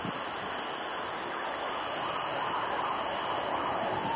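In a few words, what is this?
jet airliner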